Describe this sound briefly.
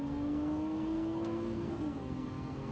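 Honda Accord's 3.5-litre V6 accelerating hard, heard from inside the cabin. The engine note climbs steadily and drops sharply with each upshift, three shifts.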